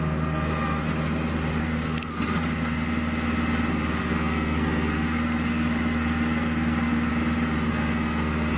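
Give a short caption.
Kubota B7800 compact tractor's three-cylinder diesel engine running steadily as the tractor is driven.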